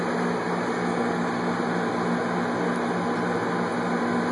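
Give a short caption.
A steady low mechanical hum with an even hiss underneath, unchanging throughout.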